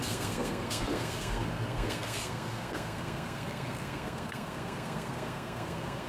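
Kitchen clatter of a stainless-steel sauté pan and metal tongs: a run of knocks as the pan of spaghetti is handled, then two sharp metallic clinks of the tongs against the pan about two and a half and four and a half seconds in, over a steady low hum.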